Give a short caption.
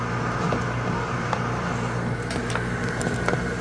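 Steady mechanical hum of the Slurpee machine's refrigeration equipment.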